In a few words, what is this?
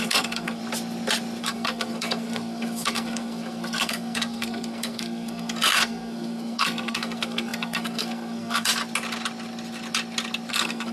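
clicking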